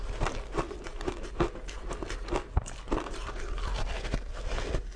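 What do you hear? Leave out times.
Close-miked biting and chewing of shaved ice coated in matcha powder: dense, continuous crunching and crackling.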